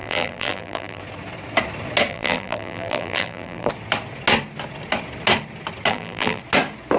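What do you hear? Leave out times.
Small hammer striking a steel punch held on an old clutch plate, sharp metal-on-metal blows knocking out the rivets of the worn friction lining. The blows come singly and in quick runs of two or three.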